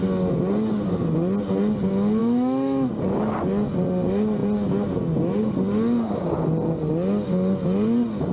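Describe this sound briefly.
Arctic Cat Alpha One snowmobile's two-stroke engine revving continuously while ridden through deep powder.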